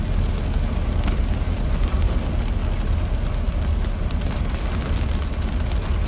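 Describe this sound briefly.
Heavy rain on a car and tyres hissing over a flooded road, with a low road rumble inside the cabin.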